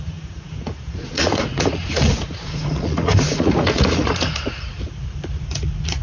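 Clear plastic dividers of an expanding file folder clicking and rustling as a hand works through them to file sheets of sandpaper, with a few sharper clicks about one and a half seconds in and again around three to four seconds in.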